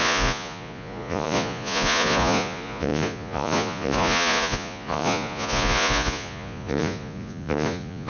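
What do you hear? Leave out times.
Consumer firework barrages from a Bright Star Strike Force barrage pack firing in sequence.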